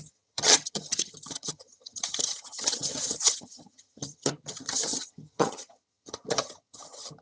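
A sealed trading-card box being unwrapped and opened by hand: irregular tearing and crinkling of its wrapping, with scattered knocks of cardboard on the table.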